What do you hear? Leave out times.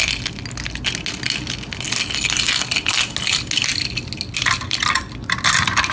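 A ring of metal keys jangling and clinking in the hand in irregular bursts with short pauses.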